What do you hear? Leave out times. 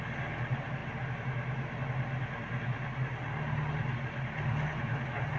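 JCB 3DX backhoe loader's diesel engine running steadily as the backhoe digs soil.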